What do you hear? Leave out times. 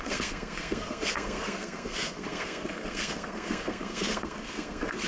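Wind buffeting the microphone over a steady rustling rumble.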